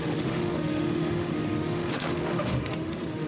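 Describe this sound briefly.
JCB tracked excavator's diesel engine running steadily with a constant whine while its hydraulic log grab lifts and swings a large coast redwood log. Scattered sharp knocks and cracks of wood come as the log is handled.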